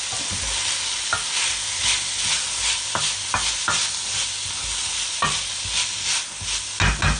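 Wooden spoon stirring green peas into onion-tomato masala in a metal kadhai, scraping and knocking against the pan over a steady sizzle of frying. A cluster of louder knocks comes about six and a half seconds in.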